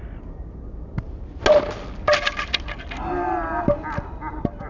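Cricket ball striking a repaired, previously split English willow bat: one sharp, ringing crack about one and a half seconds in. A quick rattle of smaller knocks follows, then two more sharp knocks.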